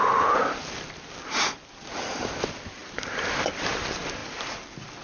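A short, loud breath or sniff at the start, then footsteps crunching and swishing through deep snow with clothing rustling.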